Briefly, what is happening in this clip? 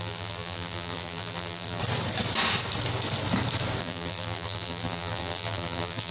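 Butter sizzling in a hot nonstick frying pan, a steady crackling hiss as the pan is greased for pancake batter.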